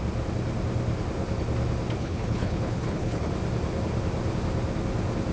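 Steady low workshop hum with a faint steady tone, and a few light clicks of parts being handled on the bench, one pair about two seconds in and one near the end.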